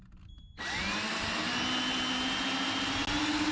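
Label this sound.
electric drill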